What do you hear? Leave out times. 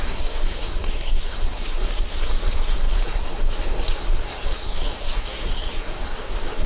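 Honeybees buzzing around an open two-frame nucleus colony as a frame crowded with bees is lifted out for inspection, with a steady low rumble underneath.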